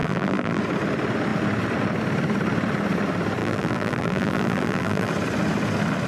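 Black Hawk-type helicopter flying low and approaching, its rotor and twin turboshaft engines giving a loud, steady beat.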